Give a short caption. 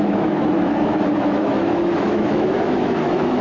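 A pack of dirt-track race trucks running at speed around the oval, several engines at once in a loud, steady drone whose pitches drift slowly up and down as they go through the turns and straights.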